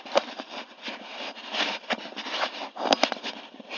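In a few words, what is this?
microphone handling noise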